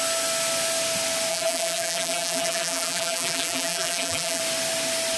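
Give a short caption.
Vacuum cleaner running steadily and noisily, a high motor whine over a rush of suction air, with a few faint knocks as the wand bumps about.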